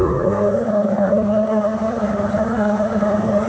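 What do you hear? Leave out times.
Brushless motors of a 5-inch FPV racing quad (Lumenier RX2206 2350KV) spinning DAL Cyclone 5050C props, heard from the onboard camera as a steady buzzing whine.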